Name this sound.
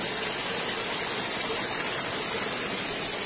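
stream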